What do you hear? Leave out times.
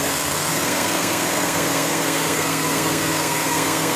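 Freshly rebuilt engine running steadily on a test stand, loud and even.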